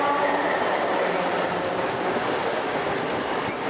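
Train running at speed, heard from aboard North British steam locomotive 191, a steady running noise with wheels clicking over the rail joints. A train horn sounds for about a second at the start.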